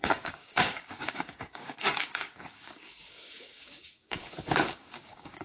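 Cardboard doors of chocolate advent calendars being pushed and torn open. Short tearing and crinkling sounds come in three brief bouts, the last near the end.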